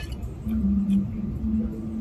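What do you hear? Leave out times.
Cutlery clinking on a plate.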